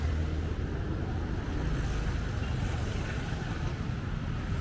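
Steady street traffic noise from passing motor vehicles, with a low rumble of wind on the microphone.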